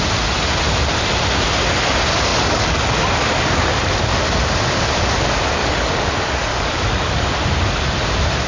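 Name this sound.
ocean waves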